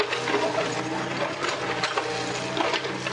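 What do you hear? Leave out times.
Excavator engine running steadily under load, with crushed stone crunching and clattering as the bucket scrapes and spreads the gravel layer.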